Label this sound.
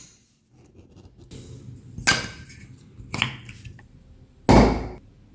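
magnets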